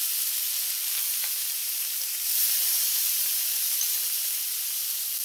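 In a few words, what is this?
sizzling butter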